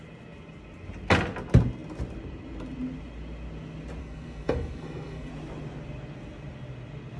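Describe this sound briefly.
Pull-out shop display panels hung with cabinet handles sliding on their tracks.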